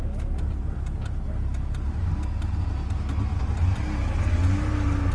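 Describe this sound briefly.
Low, steady engine rumble heard inside the cabin of a Wartburg 353 fitted with a longitudinally mounted 1.3 engine, idling.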